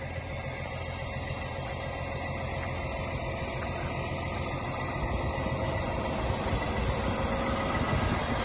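Heavy truck diesel engine running steadily as a road train rolls slowly past, getting gradually louder.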